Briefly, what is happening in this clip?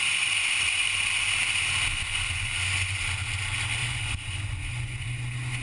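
Honda Civic's engine running hard at track speed over steady wind and road noise.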